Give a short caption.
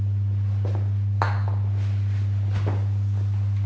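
A steady low hum with a few higher overtones, the loudest sound, with faint rubbing and scraping of a cloth wiping glass cleaner off a car's side window.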